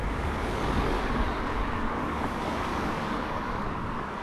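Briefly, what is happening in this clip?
Road traffic: cars passing on a road close by, as a steady rushing tyre and engine noise.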